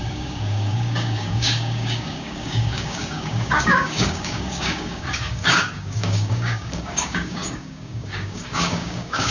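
A dog giving short cries while play-fighting with a cat, over scuffling and soft knocks of paws and bodies on the bedding; one short pitched cry bends up and down about three and a half seconds in.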